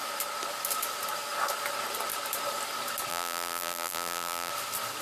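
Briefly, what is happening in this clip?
Plastic Lego bricks being handled and pressed together: scattered small clicks and taps at irregular intervals, over a faint steady whine in the background.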